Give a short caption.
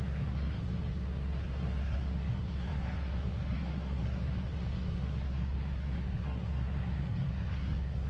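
Small aircraft's engine running steadily in flight: a constant low drone with a few steady tones and a rushing hiss above them.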